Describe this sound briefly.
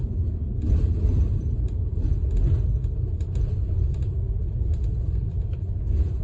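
Steady low rumble of a large vehicle's engine and tyres on the road, heard from inside the cab while cruising on a highway, with scattered faint ticks and rattles.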